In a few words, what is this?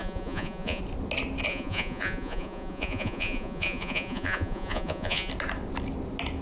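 finger tapping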